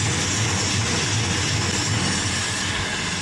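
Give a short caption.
Brazing torch flame running with a steady hiss and rumble while a copper refrigerant line is brazed onto a hermetic compressor.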